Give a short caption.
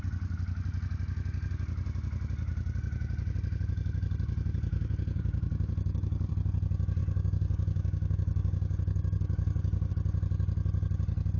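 Honda CX500 cafe racer's liquid-cooled V-twin idling steadily through short aftermarket exhaust pipes.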